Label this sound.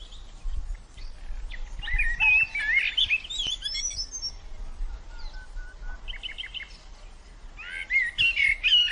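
songbirds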